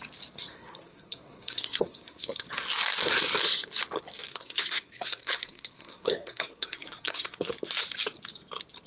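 Close-miked eating sounds: shellfish shell, likely king crab legs, being cracked and peeled apart by hand, and the seafood meat being bitten and chewed, in a run of small clicks and cracks. A louder, longer stretch comes about two and a half seconds in.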